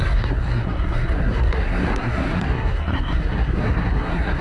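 Wind rushing hard over a jockey-cam microphone as the racehorse gallops at full speed, with a few sharp ticks about halfway through.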